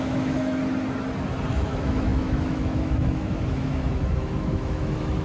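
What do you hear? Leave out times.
Steady hum of running machinery, several fixed tones over a rough low rumble.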